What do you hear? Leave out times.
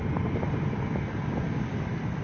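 Car driving along a winding paved road: a steady low rumble of engine and tyres.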